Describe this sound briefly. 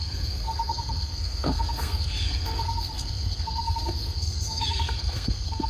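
Forest background of insects droning steadily at a high pitch, with bird calls.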